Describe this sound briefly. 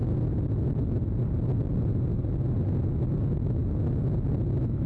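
Steady, loud low rumble of outdoor noise on a live nest camera's microphone, with no distinct calls or knocks standing out.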